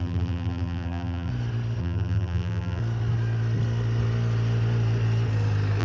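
Quad ATV engine running steadily at an even pitch, growing gradually louder as the ATV drives closer.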